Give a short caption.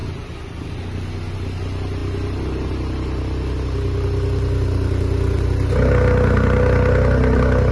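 Mk8 Ford Fiesta ST's 1.5-litre three-cylinder turbo engine, heard at the tailpipes of its valved Milltek exhaust.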